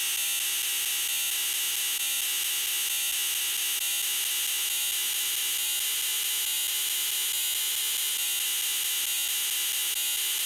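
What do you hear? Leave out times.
The 'I'm Peppa Pig' voice clip overlaid on itself a huge number of times, merged into a dense, steady drone no longer heard as words.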